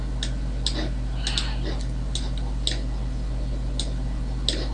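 Computer mouse clicking a few times at an irregular pace, faint, over a steady low electrical hum.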